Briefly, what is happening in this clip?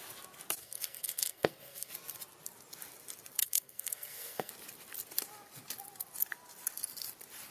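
A knife cutting garlic on a wooden cutting board.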